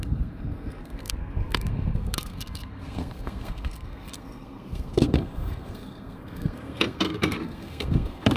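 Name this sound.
handling noise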